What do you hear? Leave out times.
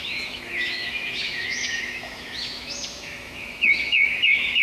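Songbirds chirping.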